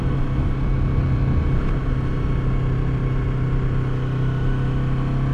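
Yamaha YZF-R3's parallel-twin engine on its stock exhaust running at a steady low cruise, heard from the rider's position with wind rumble on the microphone.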